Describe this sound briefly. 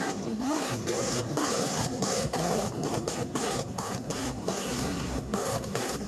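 Supercharged Holden Torana's engine revving hard during a burnout.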